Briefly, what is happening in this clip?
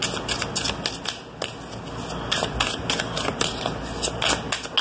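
A deck of message cards being shuffled by hand: an irregular run of quick card flicks and slaps.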